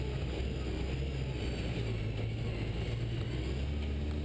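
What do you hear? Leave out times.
Off-road vehicle's engine running steadily under way on a dirt track, its pitch shifting a few times, with rumble and wind noise on a hood-mounted camera.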